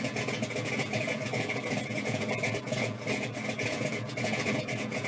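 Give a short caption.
A car engine running steadily with a rapid, even pulse.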